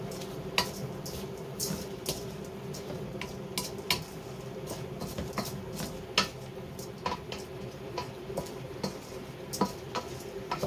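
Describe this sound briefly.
A wooden spatula stirring rice, chicken and mushrooms in a stainless steel pan, scraping and knocking against the metal in irregular clicks.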